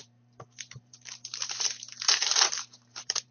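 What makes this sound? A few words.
foil wrapper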